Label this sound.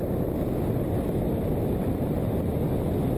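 wind noise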